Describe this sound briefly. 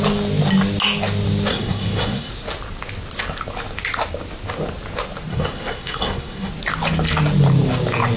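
Close-up eating sounds of fufu and stretchy okro and ogbono soup eaten by hand: wet chewing, lip-smacking and slurping soup off the fingers, with many sharp smacks. A low hum runs underneath at times.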